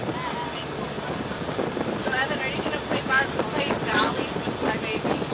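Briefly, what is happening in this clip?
Steady engine drone mixed with wind buffeting the microphone, with voices of people close by.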